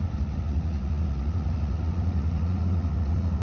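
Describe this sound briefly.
Tug's diesel engine running steadily as it pushes a barge along the canal.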